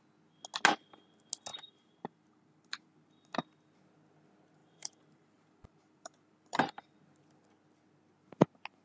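Computer keyboard keys and mouse buttons clicking irregularly as numbers are typed in and a button is clicked: single sharp clicks and a few quick clusters.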